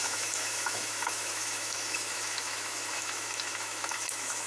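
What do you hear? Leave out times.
Eggs frying in a pan, a steady sizzle with scattered pops and crackles. It starts loud and slowly dies down.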